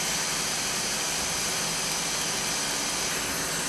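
Dental suction aspirator running with a steady, even hiss while the root canal is rinsed.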